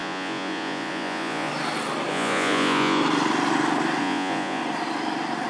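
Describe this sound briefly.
Steady road traffic noise.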